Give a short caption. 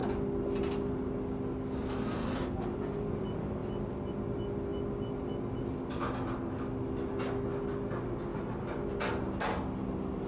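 A vehicle engine idling steadily.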